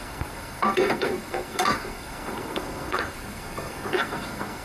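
Light metallic clicks and clinks of a 3/4-inch wrench fitting onto and turning off a rifle's existing muzzle device: a quick cluster about a second in, then single ticks every second or so.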